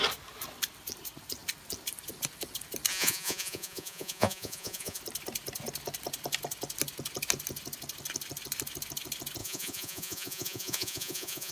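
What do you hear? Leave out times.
Small antique Radiguet vertical model steam engine running, ticking with each stroke and gathering speed, the beats coming faster and faster.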